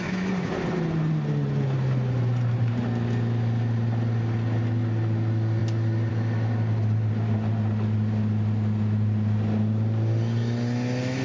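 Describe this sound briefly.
Nissan Gazelle's turbocharged CA20DET four-cylinder engine heard from inside the cabin on track.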